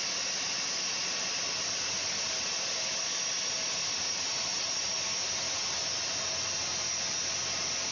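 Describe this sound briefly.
Homemade band sawmill ripping a mahogany log lengthwise, the saw running loud and steady with a high whine over the machine's hum.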